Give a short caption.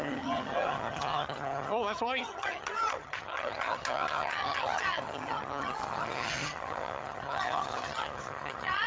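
Scattered, overlapping shouts and calls from soccer players and sideline spectators on an open field, no words clear, going on throughout.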